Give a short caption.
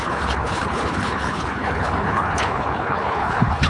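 Grill scraper rubbing and scraping back and forth across the metal grate of a small hibachi-style grill, with scattered light metallic clicks.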